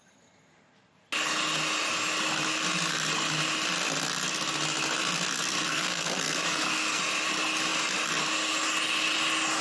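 Electric hand mixer switched on about one and a half seconds in, its beaters running steadily through cake batter in a bowl, then slowing in pitch and stopping near the end.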